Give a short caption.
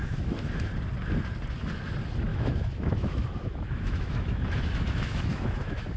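Wind buffeting a helmet-mounted camera's microphone at speed, over the rumble of a mountain bike's tyres on a wet dirt trail and frequent knocks and rattles from the bike over roots and rocks.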